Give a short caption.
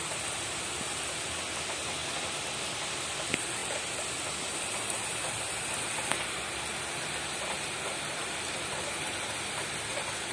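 Heavy rain falling in a steady, even hiss during a thunderstorm.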